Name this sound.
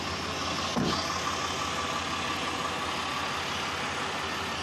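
diesel truck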